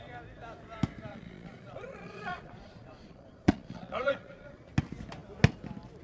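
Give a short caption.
A volleyball being struck by players' hands and arms during a rally: about a dozen sharp slaps at uneven intervals, with players' short shouts between the hits.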